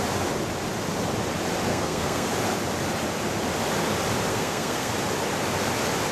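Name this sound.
ocean waves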